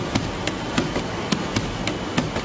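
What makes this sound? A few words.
conveyor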